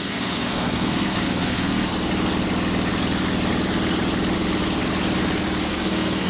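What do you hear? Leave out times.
Engine-driven pressure washer running steadily under the hiss of high-pressure water spraying on concrete.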